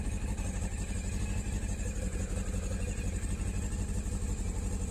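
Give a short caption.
Four-carburettor motorcycle engine idling while its carburettors are being synchronised.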